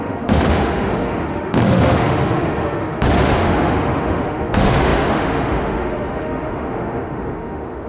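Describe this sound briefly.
Aerial firework shells bursting.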